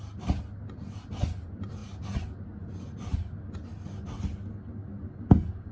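Chinese cleaver slicing pork into thin slices on a wooden chopping board, drawn forward and back through the meat. Each stroke scrapes, about once a second, and ends in a knock on the board, six times in all, the sharpest knock near the end.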